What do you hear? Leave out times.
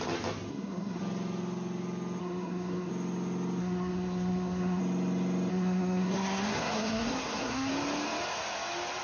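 Supercharged Hemi V8 of a Dodge Challenger Hellcat run on a chassis dyno: revved up and down several times.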